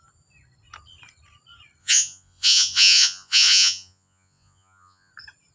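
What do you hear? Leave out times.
Caged black francolins calling.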